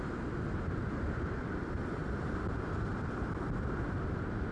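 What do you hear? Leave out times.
Strong gale-force wind buffeting the microphone in a steady low rumble, over stormy sea surf breaking and washing up a sandy beach.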